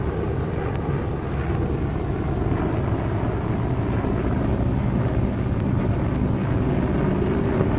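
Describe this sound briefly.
Propeller aircraft engines droning steadily with a windy rush.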